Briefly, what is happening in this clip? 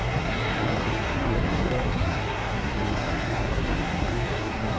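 Boeing 747-400F taxiing on its four turbofan engines: a steady low rumble with a thin high whine over it.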